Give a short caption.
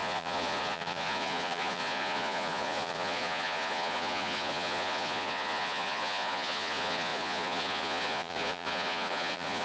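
Light helicopter with a two-bladed main rotor hovering low, its rotor and engine noise steady and unbroken.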